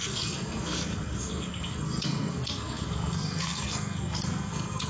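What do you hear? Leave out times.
Eating sounds of grilled pork ribs: many sharp wet smacks and clicks of chewing and lip-smacking. Under them runs a steady high insect drone.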